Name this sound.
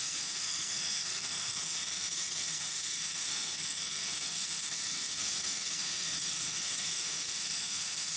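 tire valve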